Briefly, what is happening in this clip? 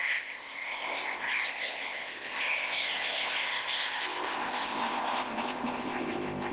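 Eurofighter Typhoon fighter jet passing low overhead, its twin turbofan engines' whine building steadily.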